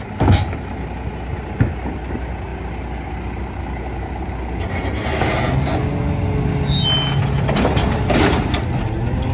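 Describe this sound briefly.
Rear-loader garbage truck working: its engine and hydraulic bin lifter run with a steady hum while a wheelie bin is lifted and tipped into the hopper, with a few sharp knocks of bins against the lifter.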